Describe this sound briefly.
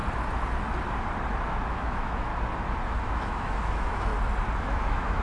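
Steady traffic noise: an even, continuous rumble and hiss of road traffic with no distinct single events.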